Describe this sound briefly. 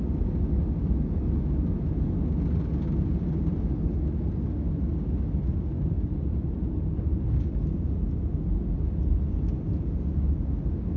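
Jet airliner cabin noise during takeoff and initial climb.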